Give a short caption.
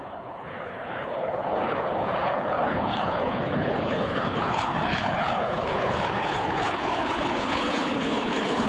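Military fighter jets, F-16 and F/A-18 Hornet, making loud low passes.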